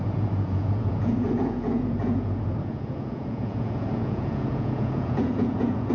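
Class 43 HST power car's diesel engine humming steadily as the train rolls slowly into the platform, with a few wheel clicks over the rail joints near the end.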